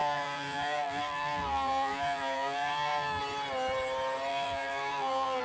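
Stihl 070 two-stroke chainsaw running at high revs while ripping a log lengthwise freehand, its engine pitch dipping and recovering repeatedly as the chain loads up in the cut.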